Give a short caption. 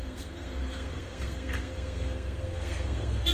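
Steady low rumble.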